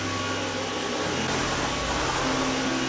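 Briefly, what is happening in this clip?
Cordless stick vacuum, a Dyson V11, running steadily as it is pushed over a wood floor.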